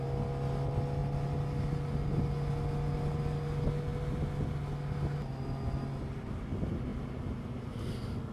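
Sportbike engine running at a steady cruising speed with wind rushing over the microphone. The engine note holds steady, then its lowest tone drops away about five and a half seconds in.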